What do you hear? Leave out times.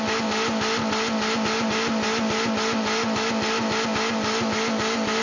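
Geo's 1.3-litre four-cylinder engine held flat out at high revs, a loud steady scream with a rapid even pulsing.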